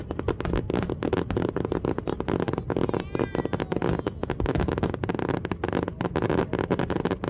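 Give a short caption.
Aerial fireworks going off in a dense, unbroken barrage.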